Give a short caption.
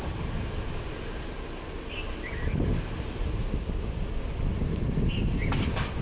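Wind buffeting a phone's microphone.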